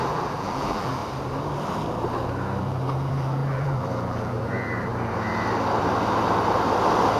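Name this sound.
waves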